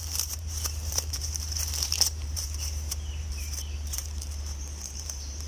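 Steady high-pitched insect chirring in the woodland, swelling and fading, with scattered crackles of dry oak leaf litter as a hand handles a mushroom, over a steady low hum.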